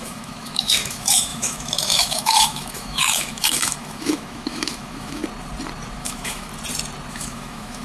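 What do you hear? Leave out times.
Metal spoon clinking and scraping on a ceramic plate in short clusters of sharp clicks, mixed with close-up chewing and crunching of food. A faint steady hum runs underneath.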